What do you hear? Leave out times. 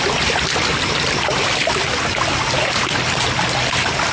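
Footsteps splashing and sloshing through a shallow, rocky stream, in irregular steps over the steady trickle of water running between stones.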